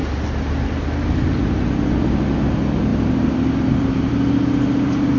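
A steady mechanical hum with a low drone, growing a little louder after about a second and stopping near the end.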